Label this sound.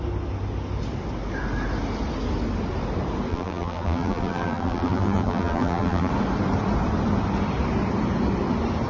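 traffic noise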